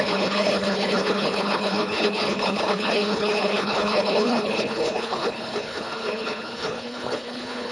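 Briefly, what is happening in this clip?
Electric mixer grinder running, blending coconut pieces with coconut water.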